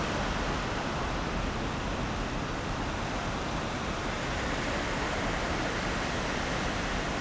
Scarborough Lifeboat, Foreshore Rd, Scarborough, UK - Falling tide ...
Falling tide ... on the slip way of the RNLI station ... lavalier mics clipped to bag ...